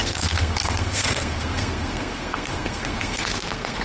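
A square sheet of origami paper being creased and handled, with crisp rustles and clicks for about the first second and a half, then only a few faint ticks.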